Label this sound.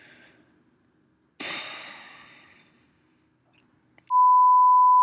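censor bleep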